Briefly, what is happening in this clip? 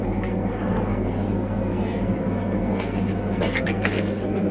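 Razor blade scraping along the surface of mirror glass as it is drawn around a template to mark the cutting outline, in short, irregular scratches. A steady low electrical hum runs underneath.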